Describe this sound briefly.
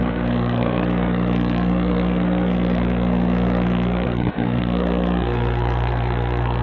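Steady hiss with a constant electrical hum.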